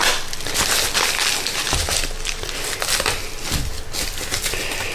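Brown paper wrapping and heavy packing tape crinkling and tearing as a taped-up parcel is cut and pulled open, with irregular sharp crackles.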